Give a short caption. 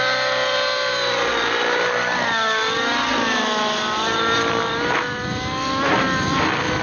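Nitro-powered Rave ENV 90 RC helicopter in flight, its glow engine and rotor running at high speed. The engine's pitch rises and falls again and again as the helicopter is thrown through aerobatic manoeuvres.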